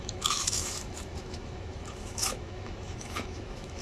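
A person biting into a crispy fried spadefish fillet and chewing it, faint, with a short crunch about half a second in and a few small crunches after.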